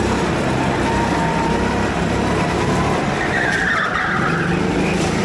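Go-kart engine running steadily, with a brief tyre squeal about three seconds in that lasts about a second.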